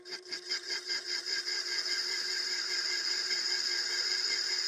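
A homemade small CNC lathe cutting an aluminium workpiece: a high-pitched cutting noise that pulses with each turn at first, the pulses quickening and merging into a steady high whine about two seconds in, over a steady hum from the machine.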